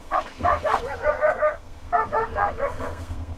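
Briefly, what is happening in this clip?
A dog barking and yelping in a run of short, high calls.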